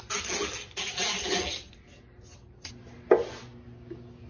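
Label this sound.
hand drill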